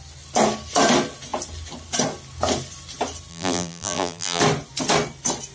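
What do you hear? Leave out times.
Steel ladle scraping and knocking against an aluminium kadai while quail pieces are stirred in a thick pepper masala.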